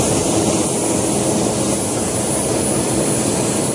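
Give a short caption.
JetCat PHT2 model helicopter turbine running steadily, a constant high-pitched whine over rushing exhaust and rotor noise, as the scale Alouette II model helicopter hovers.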